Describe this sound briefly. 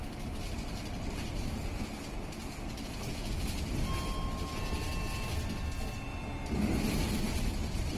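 Scania L94UB city bus running at full throttle, heard from inside the passenger cabin: a loud, steady low rumble of engine and road noise.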